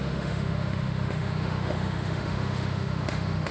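Steady vehicle engine drone with road and wind noise, heard from a vehicle moving at speed.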